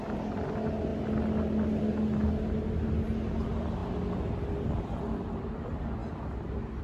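Street traffic, with a motor vehicle's engine running close by as a steady hum that fades out about four seconds in.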